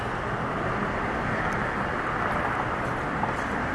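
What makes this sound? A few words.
ambient noise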